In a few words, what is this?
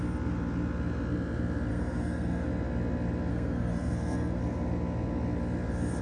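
dog snoring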